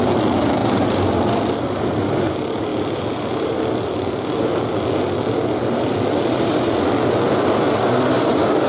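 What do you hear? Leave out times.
Several classic racing motorcycles' engines running together, a loud, dense engine din.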